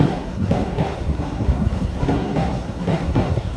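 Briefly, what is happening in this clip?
Keisei 3000-series electric commuter train passing through a station without stopping: a low rumble as it approaches.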